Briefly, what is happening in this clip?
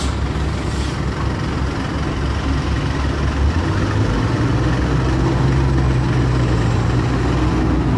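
Rear-mounted Cummins ISBe inline six-cylinder diesel of a Materfer BU1115LE city bus running as the bus moves off and passes. Its note changes in steps a few times, and several short hisses of air are heard.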